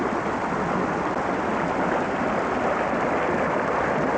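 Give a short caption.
Steady rushing of a flowing stream, growing slightly louder.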